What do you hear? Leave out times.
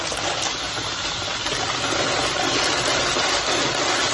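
A pot of water at the boil, with the crinkle and rustle of a plastic noodle bag being handled and dry noodles being poured into the pot.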